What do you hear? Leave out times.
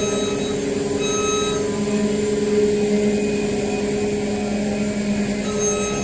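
Cat 299D3 XE compact track loader's diesel engine running steadily while its backup alarm beeps in runs of several beeps with pauses between, as the machine reverses.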